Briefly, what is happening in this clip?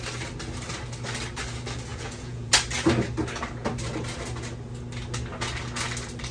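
Rustling of a plastic zip-top bag, with scattered clicks and light knocks as items are handled and moved around in an open refrigerator, over a steady low hum.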